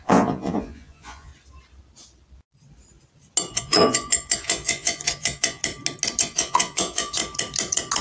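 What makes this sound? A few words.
kitchenware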